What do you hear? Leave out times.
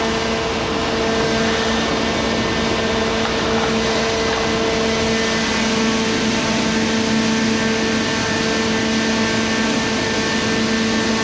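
Roundo R-21-S section bending machine running as its rolls bend a heavy square steel bar.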